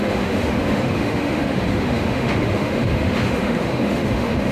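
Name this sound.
workshop noise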